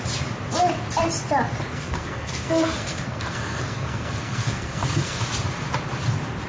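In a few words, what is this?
moon sand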